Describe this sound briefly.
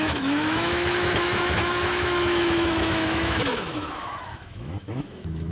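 Toyota Supra drift car doing smoky donuts.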